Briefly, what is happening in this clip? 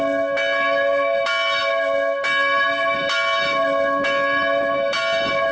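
Swinging church bells ringing together, heard close up from inside the belfry.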